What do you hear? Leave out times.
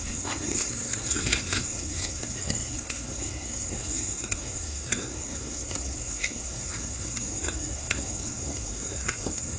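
Insects droning steadily in a high-pitched chorus, with scattered light clicks and taps of a knife and fork on a wooden cutting board.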